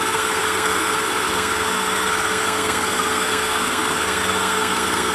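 Loud, steady motor drone at one unchanging pitch.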